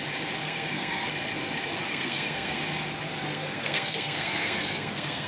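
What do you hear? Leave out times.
Automatic template sewing machine running steadily, stitching as its carriage drives the clear plastic template under the needle.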